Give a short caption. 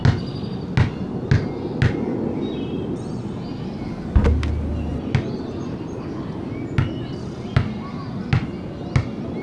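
Basketball bounced on a paved court.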